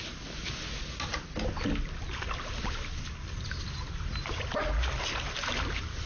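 A dog barking a few short times, the loudest bark about five seconds in, over a low rumble.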